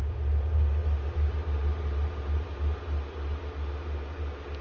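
Low, uneven rumble picked up by piezo contact microphones on metal wires, with a faint steady hum above it.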